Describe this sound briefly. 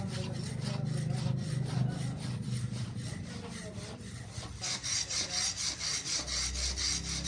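Flat iron hand scraper rasping back and forth over the face of a stone griddle disc, in steady rhythmic strokes, smoothing the stone.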